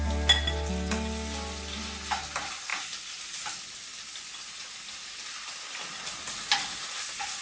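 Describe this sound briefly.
Food sizzling and frying in a hot pan.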